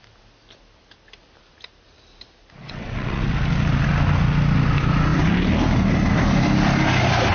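Several quad bikes (ATVs) driving past close by on a dirt track, their engines running loud and steady. They start suddenly a little over two seconds in, after a quiet stretch with a few faint clicks.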